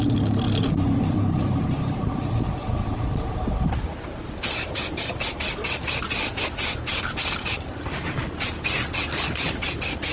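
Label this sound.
spray can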